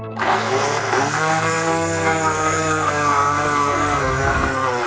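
A 775 DC motor driving a 3D-printed external gear pump starts about half a second in with a rising whine as it spins up. It then runs at a steady high whine, dipping slightly in pitch toward the end.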